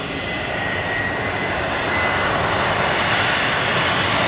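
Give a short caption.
Airbus A350 jet airliner with Rolls-Royce Trent XWB engines passing low overhead on final approach, landing gear down.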